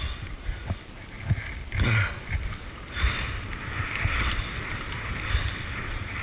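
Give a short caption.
Riding fast through deep powder snow.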